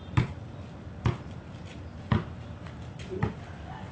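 Basketball bouncing on a concrete court: five thuds about a second apart.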